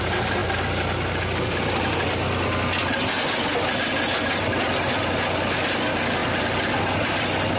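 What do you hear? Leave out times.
New Holland 3600-2 tractor's diesel engine running steadily under load, heard from the driver's seat, while the rotavator behind it churns through dry, cloddy soil. The tractor has been modified, so its engine sounds different from a stock 3600-2.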